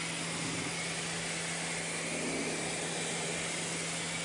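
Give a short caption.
Pressure washer running steadily, its motor hum under the hiss of the water jet spraying a car's paint.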